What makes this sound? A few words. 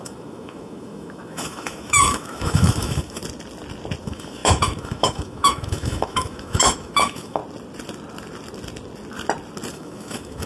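squeaky toy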